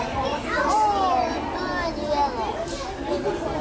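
Children's voices, one calling out in a high gliding voice about a second in, over the background chatter of other people in a public indoor space.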